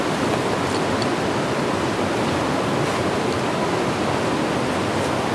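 Steady rush of flowing water from a forest stream, an even hiss with no let-up.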